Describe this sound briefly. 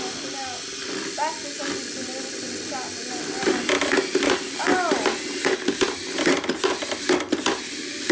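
Hexbug BattleBots toy robots running: a steady whirring hiss of their small electric motors and spinning disc weapon.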